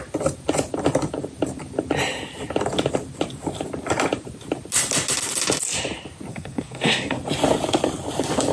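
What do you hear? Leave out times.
Light clicks and taps of a wooden crane kit's parts and plastic pegs being handled and twisted.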